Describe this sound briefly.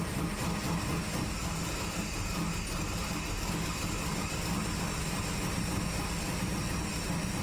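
1991 Chevrolet Camaro engine idling steadily, running on a newly installed alternator.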